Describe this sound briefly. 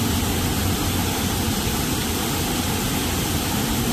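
Steady traffic noise from a busy city road with passing cars and trams, mixed with the splash of fountain water.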